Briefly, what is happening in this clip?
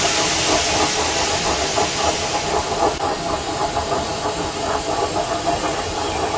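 Steam hissing out in a long, steady rush, like a steam locomotive blowing off.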